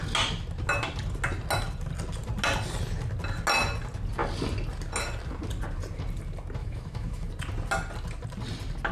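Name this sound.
cutlery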